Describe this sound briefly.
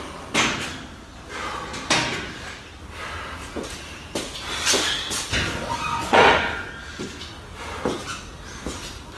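Weight plates being loaded onto a barbell: a few loud metallic clanks.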